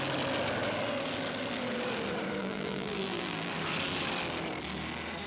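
Godzilla's roar from Toho's sound archive: one long, screeching roar whose pitch falls slowly, tailing off near the end.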